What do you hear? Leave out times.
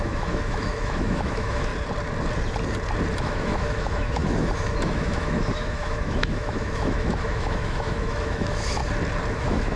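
Wind buffeting the microphone of a bicycle-mounted camera while riding, over the steady rolling noise of bicycle tyres on asphalt, with a steady hum throughout.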